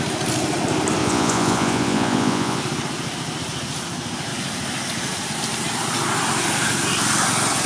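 A motor vehicle engine running steadily, swelling louder about one and a half seconds in and again about six and a half seconds in.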